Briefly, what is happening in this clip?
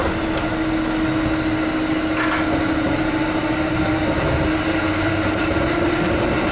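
Kintetsu 1810 series electric train heard from inside the car as it pulls away from a station after its doors have closed.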